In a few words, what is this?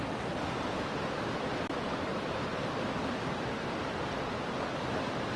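river rapids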